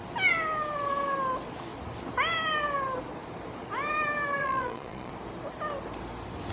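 A tabby-and-white cat meowing three times, each call about a second long and falling in pitch.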